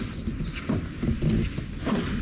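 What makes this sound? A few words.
fishing boat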